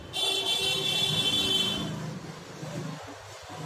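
A steady, high-pitched horn-like tone that stops about two seconds in, followed by a lower hum that comes and goes.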